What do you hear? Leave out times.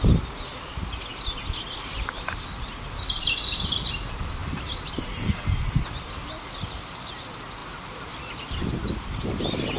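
Outdoor riverside ambience of small birds chirping and trilling on and off, with a few low thuds or gusts in between.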